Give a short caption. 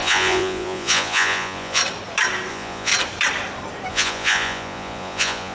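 Metal extension ladder being lowered by its rope, hand over hand.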